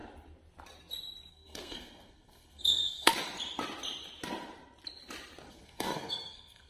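Badminton rally: rackets striking the shuttlecock about once a second, each hit sharp and echoing in the hall, the loudest about three seconds in. Short high squeaks of players' shoes on the court floor come between the hits.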